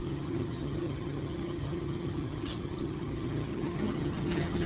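Interior noise of an Auckland electric multiple-unit train carriage under way: a steady low rumble with a constant hum over it and a few faint ticks.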